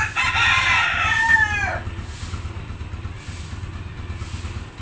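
A rooster crows once, a call of about two seconds that falls in pitch at the end.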